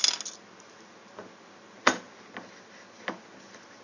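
Kitchen clatter of glass and cookware: a quick rattle of clinks just after the start, then a few separate sharp knocks and clicks, the loudest about two seconds in.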